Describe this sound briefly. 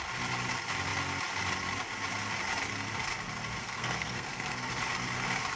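Countertop electric blender running steadily, blending a dragon fruit shake with ice.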